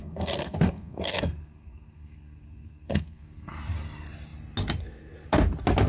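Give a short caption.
Hand ratchet wrench turning down a bolt with a lock washer through a seatbelt anchor plate.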